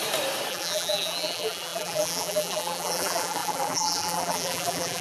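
Outdoor forest ambience: birds chirping now and then in short, high, quick pitch sweeps, over a faint murmur of voices.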